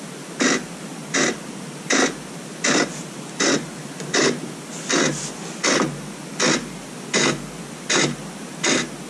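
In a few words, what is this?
servo motor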